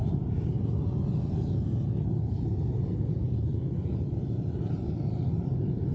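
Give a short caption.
Propane burner firing into a kiln converted to a gas furnace, its flame making a loud, steady low rumble.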